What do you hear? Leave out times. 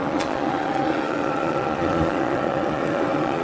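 Steady low drone of a ship's engine passing close by, a few constant humming tones over a wash of wind and water noise.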